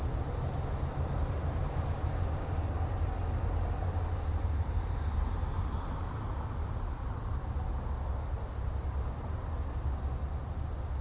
Kelmė, Lithuania, night at cemetery
standing at cemetery and listening to night's soundscape
Kelmės rajono savivaldybė, Šiaulių apskritis, Lietuva, 23 July